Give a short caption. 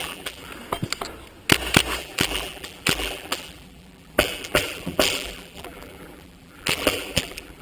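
Paintball markers firing, sharp pops in quick irregular strings of two to four shots with short pauses between.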